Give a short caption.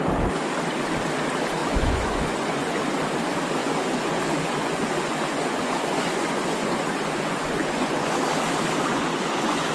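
Steady rush of running water from a small creek.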